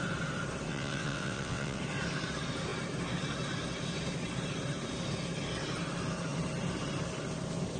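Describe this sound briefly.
Oil expeller machinery running with a steady low drone.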